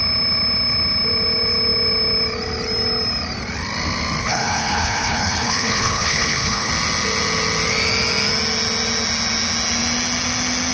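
Electric drill running with a steady motor whine; its speed drops about two and a half seconds in, then climbs back up in a few steps.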